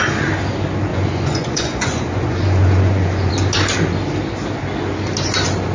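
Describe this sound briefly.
Metal spoon clinking against a small steel cup and the aluminium pot as food colour is spooned over biryani rice.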